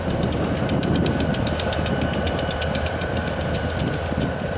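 EMD GP40 diesel locomotives idling, their two-stroke V16 engines making a steady low rumble with a rapid clatter and a faint steady whine over it.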